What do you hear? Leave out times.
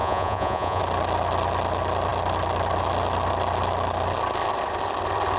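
IHC 423 tractor's diesel engine running steadily while the tractor drives.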